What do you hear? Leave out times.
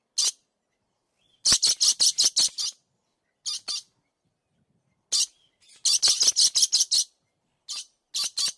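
Parrot calls.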